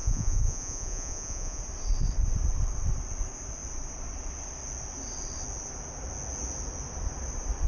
日本, 北海道斜里郡斜里町 - Ohotsuku ocean